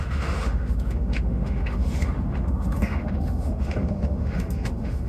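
A person chewing a mouthful of vegan burger with the mouth closed: many small, irregular wet clicks and squishes over a low steady hum.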